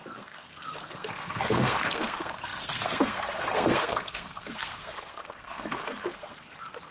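A rowed boat moving on water: water splashing and sloshing in surges with the oar strokes, about every two seconds.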